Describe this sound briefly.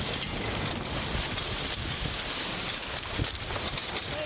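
Wind rushing over the microphone and water along the hull of a T-10 racing sailboat under way: a steady, loud rush of noise with uneven low rumbling from gusts on the microphone.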